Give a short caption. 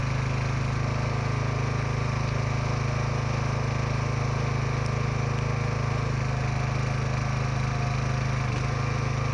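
Small gasoline engine of a log splitter running steadily throughout, its pitch shifting slightly a few times.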